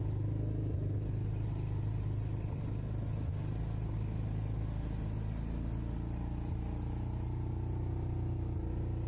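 Side-by-side off-road vehicle's engine running steadily as it drives across snow, heard from inside its open cab. Its pitch shifts slightly about two-thirds of the way through.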